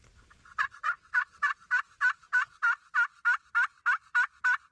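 A long, evenly paced run of turkey yelps, about fifteen notes at roughly three a second, starting about a second in. Each note breaks downward in pitch.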